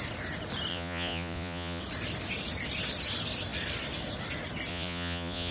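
A steady, high-pitched insect drone, unbroken and unchanging, with faint short bird chirps scattered through it.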